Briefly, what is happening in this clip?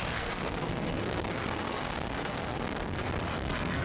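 Racing kart's engine running under load at speed, heard from the driver's seat. It is loud and harsh.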